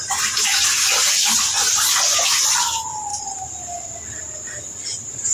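A dog mouthing and biting a plush doll on a fabric armchair: rustling and scratching with scattered clicks for about three and a half seconds, then quieter. A faint tone slides down in pitch near the middle.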